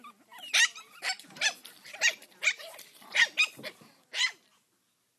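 Shih Tzu puppies yapping: about a dozen short, high yips in quick succession, stopping about four and a half seconds in.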